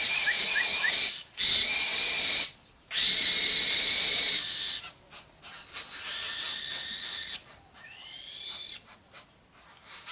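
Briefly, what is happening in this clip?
Young black-winged kite screeching.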